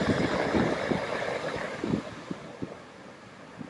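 Wind buffeting the microphone over the wash of ocean surf, loudest at first and easing off about three seconds in.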